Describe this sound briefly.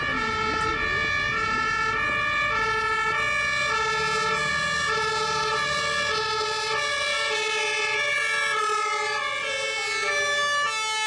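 German two-tone emergency sirens (Martinshorn) from ambulances and an emergency doctor's car on an emergency run, switching back and forth between a high and a low note.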